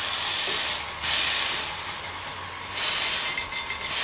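An aerosol can spraying in two long hissing bursts, each about a second and a half, then a wire brush scrubbing the wheel hub in short strokes near the end.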